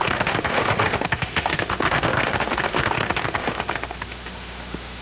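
Crowd applauding, a dense patter of clapping that dies away about four seconds in, leaving only a faint hiss.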